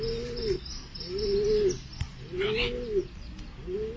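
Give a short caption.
Domestic pigeon cooing.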